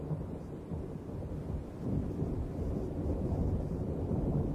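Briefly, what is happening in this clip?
Thunder rumbling low and continuously from a storm over the forest.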